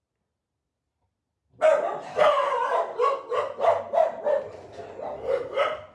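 Several pet dogs barking loudly in quick succession, about three barks a second, starting suddenly about two seconds in after complete silence.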